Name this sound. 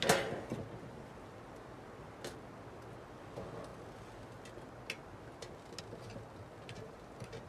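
hatchet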